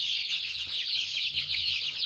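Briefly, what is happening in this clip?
A pen full of 19-day-old kampung super (Joper) chicks peeping nonstop, many high-pitched calls overlapping.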